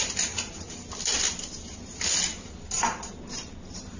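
Kitchen knife chopping fresh fenugreek (methi), coriander and green garlic leaves over a steel plate, in a string of short, irregularly spaced strokes.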